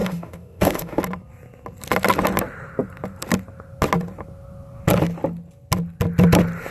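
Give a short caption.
Irregular clicks and knocks from a radio-controlled toy truck and the phone strapped to it, rattling as it sits and inches through snow, with a faint steady whine underneath.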